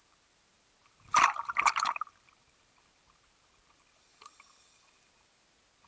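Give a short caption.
Water gurgling and bubbling in irregular bursts, heard through an underwater camera housing.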